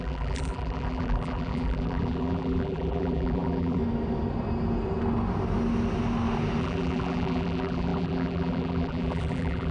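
A low, steady rumbling drone with a few held tones, swelling slightly in the middle.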